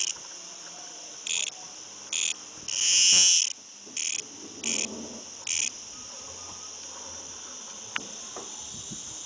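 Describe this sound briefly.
Cicada singing.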